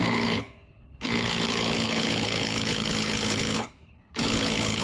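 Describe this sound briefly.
Cordless impact driver hammering in bursts as it tightens the flywheel bolt on a push mower engine.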